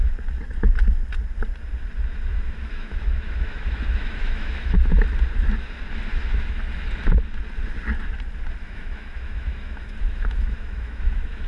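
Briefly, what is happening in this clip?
Mountain bike riding fast down a dirt singletrack, heard from a bike-mounted or helmet camera: wind rumbling on the microphone, a steady hiss of tyres on dirt and scattered knocks and rattles as the bike hits roots and bumps.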